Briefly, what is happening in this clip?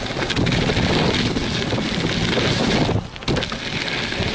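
Wind buffeting an action camera's microphone during a fast ride around a BMX track, mixed with tyre noise over packed dirt and asphalt.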